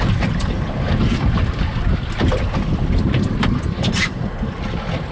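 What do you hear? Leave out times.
Wind rumbling on the microphone aboard a small fishing boat at sea, with water slapping the hull and scattered sharp clicks and knocks.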